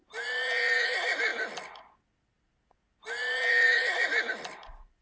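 Horse neighing twice, each whinny lasting about two seconds, with a pause of about a second between them.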